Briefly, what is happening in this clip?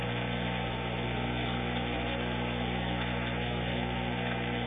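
Steady electrical hum with a stack of even overtones over a constant hiss. It comes from the webcam's audio feed; no sound of the eruption itself is heard.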